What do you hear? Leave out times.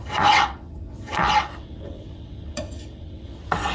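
Kitchen knife chopping on a wooden cutting board: a loud knock.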